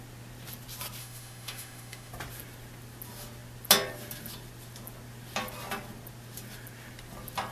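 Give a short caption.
Dunlop saw set clicking and clinking on the steel blade of a crosscut handsaw as it is squeezed and moved from tooth to tooth, setting the teeth.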